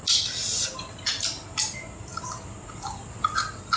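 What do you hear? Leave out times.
Eating sounds: irregular sharp clicks and taps of chopsticks on a ceramic plate, with chewing, over a low steady hum.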